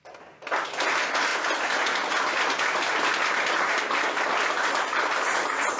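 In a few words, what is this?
applause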